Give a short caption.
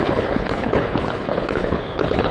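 Many fireworks and firecrackers going off without a break: a dense, continuous crackle of bangs, with a few brief whistles.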